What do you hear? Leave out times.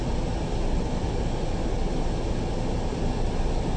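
Steady low rumble of a vehicle driving at highway speed, heard from inside the cab: engine and tyre noise that holds even throughout.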